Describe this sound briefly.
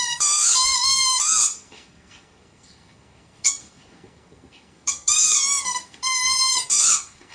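Small dog whining in high-pitched, wavering cries.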